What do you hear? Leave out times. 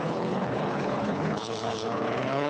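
Subaru Impreza 555 rally car's turbocharged flat-four engine revving hard, its pitch rising and falling through throttle and gear changes as it slides across loose gravel.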